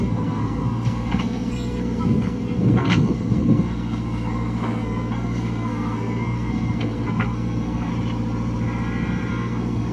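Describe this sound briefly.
JCB 3DX backhoe loader's diesel engine running steadily under load as the backhoe digs and dumps soil.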